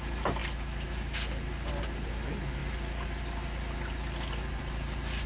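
Steady low mechanical hum, with a sharp click about half a second in and light, scattered trickling and splashing of water at an open fishing hole in the ice.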